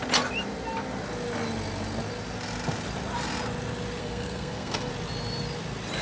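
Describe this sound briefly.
Compact crawler excavator's diesel engine and hydraulics running steadily, the pitch dipping and recovering as the arm works under load while it mixes mortar. Sharp metal clanks come several times, spread through the stretch, as the bucket strikes the steel mixing tray.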